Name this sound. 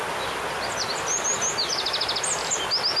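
bird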